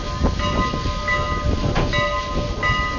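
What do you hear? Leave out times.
A train pulling out slowly, a bell ringing in a steady regular rhythm over the low rumble and clanks of the wheels on the track.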